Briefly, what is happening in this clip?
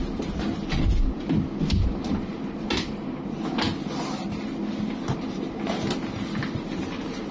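Printed sheet-metal tin box handled and turned over in the hands.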